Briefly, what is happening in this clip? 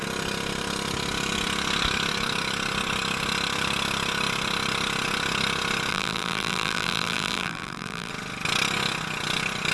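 Small inboard engine of a motorized outrigger boat (bangka) running steadily under way, with water rushing past the hull.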